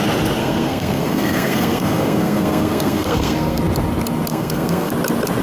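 Wire whisk beating crepe batter in an enamel bowl, its wires clicking rapidly and evenly against the bowl, the clicks growing sharper past the middle. A steady rush of stream water runs underneath.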